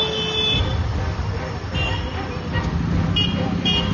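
Roadside traffic noise with several short vehicle horn toots, one in the first second, one about two seconds in and two near the end, over voices in the street.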